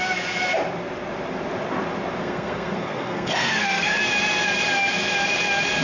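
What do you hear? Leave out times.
A Sunnen honing machine spinning its mandrel with a steady whine while a kingpin bushing in a Datsun truck spindle is honed.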